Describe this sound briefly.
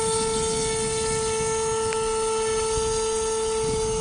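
Electric motor and propeller of an AXN Clouds RC foam plane running at a steady high whine, held at power just before a hand launch. Wind rumbles on the microphone underneath.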